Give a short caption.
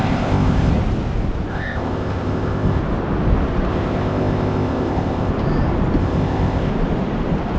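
A steady rush of ocean surf mixed with wind on the microphone.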